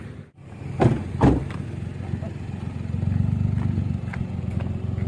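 A vehicle engine idling steadily, with two sharp knocks about a second in.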